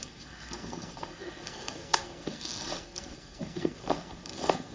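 Cloth drawstring helmet bag being loosened and pulled off a full-face motorcycle helmet: fabric rustling and scraping, with a few sharp clicks and knocks of handling, the loudest about two seconds in and near the end.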